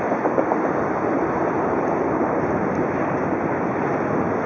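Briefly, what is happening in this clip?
Steady rushing traffic noise: a tram rolling past and cars driving over a snow-covered road, with a few faint ticks.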